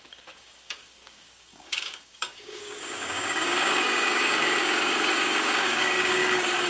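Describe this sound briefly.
Vertical milling machine running.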